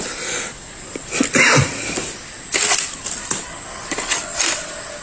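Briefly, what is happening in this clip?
Scattered clicks, taps and crackles of handling.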